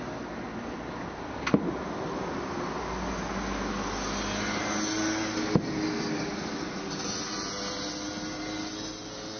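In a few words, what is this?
fireworks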